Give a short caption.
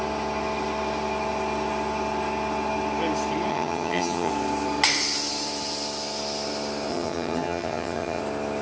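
Henkelman Falcon 80 chamber vacuum packer running a cycle.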